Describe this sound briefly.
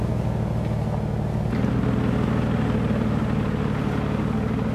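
Off-road Jeep Wrangler engine running steadily at low revs while crawling through a shallow creek.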